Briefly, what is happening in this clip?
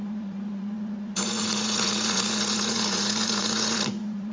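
Arc welding with a 6013 stick electrode on steel.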